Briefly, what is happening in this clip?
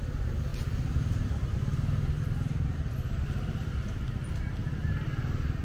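Street ambience: a steady rumble of road traffic, cars and motorbikes passing close by, with no single sound standing out.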